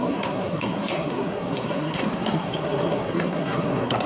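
Scattered light plastic clicks and ticks, about eight of them at irregular intervals, as a steering-column clock spring and its wiring connector are handled and worked loose by hand. A faint steady hum runs underneath.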